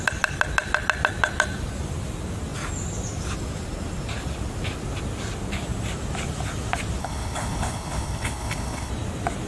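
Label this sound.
spoon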